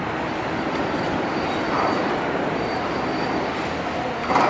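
Heavy construction machinery working, a steady dense rumble with a faint high squeal coming and going. About four and a half seconds in, a short louder burst stands out.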